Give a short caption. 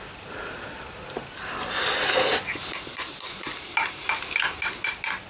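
Chopsticks clicking and scraping against a bowl while picking up the last ramen noodles.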